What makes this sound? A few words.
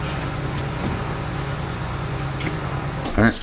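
metal tools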